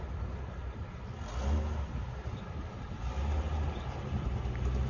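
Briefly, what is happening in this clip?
Engines of 1948 Davis Divan three-wheeled cars running at low speed as the cars are driven into position, with a steady low rumble.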